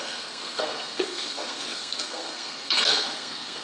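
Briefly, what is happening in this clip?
Hairdressing tools being handled at a styling station: light taps and clicks.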